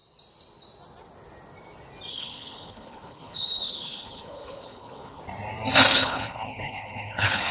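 Birds chirping outdoors, with many short, high calls. Two louder, harsher sounds over a low hum come about five and a half and about seven seconds in.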